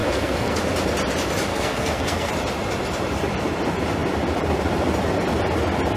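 Long mixed freight train of open wagons, tank cars and container flats rolling past at steady speed: a continuous rumble of wagon wheels on the rails with light clatter.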